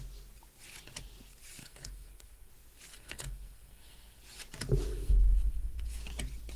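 Baseball cards being slid off a stack and moved one by one in the hands: soft papery swishes and light clicks of card stock, every second or so. A louder low thump comes about five seconds in.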